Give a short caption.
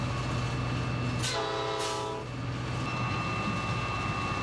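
Diesel locomotive cab under way.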